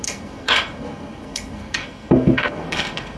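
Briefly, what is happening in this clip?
Small pieces of green stained glass being cut and snapped off with a hand tool and pliers: about a dozen sharp, irregular clicks and snaps.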